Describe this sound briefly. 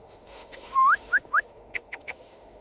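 A dog whines in short, rising squeaks, in groups of two or three, mixed with sharp clicks of stones knocking together.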